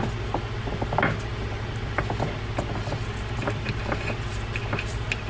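Scattered light metal clicks and ticks from hands working the bearing area of a Penn Senator 6/0 reel's side plate, checking whether the bearing is seated. The loudest click comes about half a second in. A steady low hum runs underneath.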